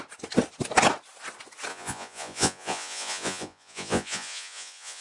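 Cardboard shipping box and its packaging being opened by hand: an irregular run of tearing, scraping and rustling.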